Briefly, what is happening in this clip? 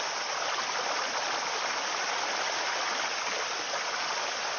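Small stream cascading over rocks into a pool: a steady, even rush of running water.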